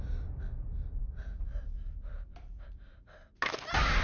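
A person gasping in quick, short breaths, about ten in a row, over a steady low rumble. The rumble fades, then a sudden loud hit comes shortly before the end.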